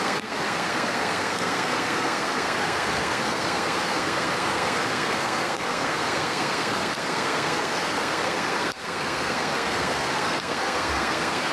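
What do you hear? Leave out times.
Steady rushing of running water.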